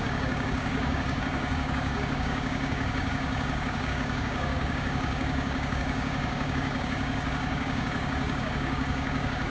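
Ferrara fire ladder truck's diesel engine idling steadily at close range.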